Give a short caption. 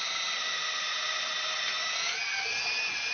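Battery power drill driving a black corrosion-protected auger bit with a threaded tip into a thick softwood beam: a steady motor whine held down under the load of boring.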